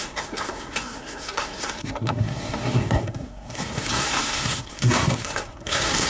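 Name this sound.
fork whisking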